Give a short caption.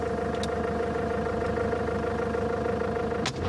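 A vehicle's engine runs steadily.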